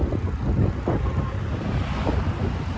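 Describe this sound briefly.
Heavy wind buffeting the microphone of a moving motorbike, with the bike's engine running underneath.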